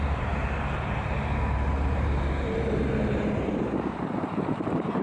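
Single-engine piston light aircraft droning as it flies past, a steady low hum that drops away about four seconds in, after which wind buffets the microphone.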